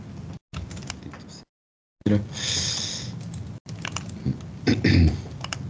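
Computer keyboard typing and mouse clicks picked up by a video-call microphone, with the audio cutting out briefly a few times. A short hiss comes about two and a half seconds in and a dull low thump near the end.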